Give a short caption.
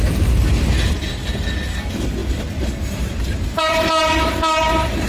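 Kurigram Express intercity coaches rolling past with a steady low rumble.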